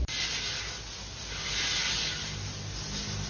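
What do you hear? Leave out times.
Pesticide spray wand hissing as it throws a fine mist into fruit trees, fed by an electric-motor sprayer pump that hums low underneath.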